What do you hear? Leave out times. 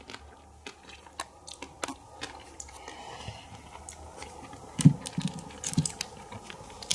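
Chewing a bite of a Magnum ice cream bar.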